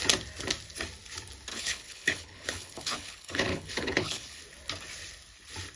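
Wooden spatula stirring and scraping dry-fried anchovies and potato slices around a clay cooking pot, in irregular repeated strokes.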